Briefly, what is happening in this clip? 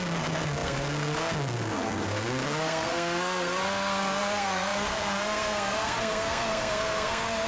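An off-road racing buggy's engine heard from on board under racing load.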